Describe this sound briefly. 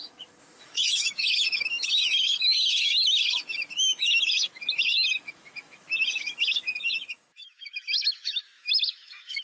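A flock of lesser whistling ducks calling, many shrill whistles overlapping in a dense chorus.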